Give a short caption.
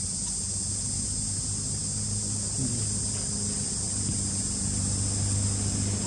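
Steady, high-pitched insect chorus droning without a break.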